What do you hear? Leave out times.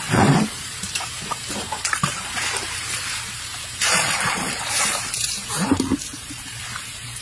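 Water splashing and sloshing in a plastic tub as a baby elephant stirs it with its trunk and front foot, coming in bursts several times, with a few short sharp sounds between the splashes.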